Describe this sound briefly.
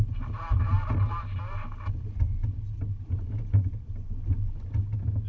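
Steady low rumble of a boat on open water, with wind on the microphone and scattered knocks against the hull.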